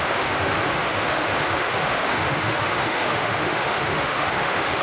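Fish-head curry simmering in an aluminium kadai over a gas flame: a steady, even hiss.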